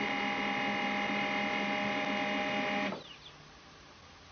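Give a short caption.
HP LaserJet MFP M141w laser printer's motors running with a steady whir of several constant tones as the printer restarts and initialises.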